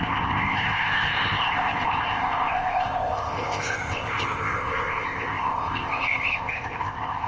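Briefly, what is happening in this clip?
VST Shakti MT 270 mini tractor's diesel engine running steadily in the background.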